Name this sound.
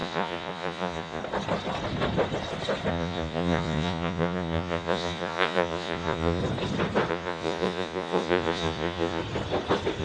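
steam train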